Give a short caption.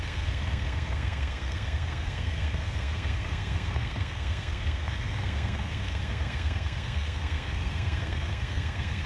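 NASCAR stock car's V8 running at speed, buried in the rush of wind over a roof-mounted GoPro: a loud, steady roar in which the lift off the gas for the corners can hardly be heard.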